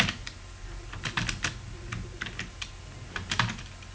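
Typing on a computer keyboard: irregular runs of key clicks, with a louder keystroke near the start and another shortly before the end, over a low steady hum.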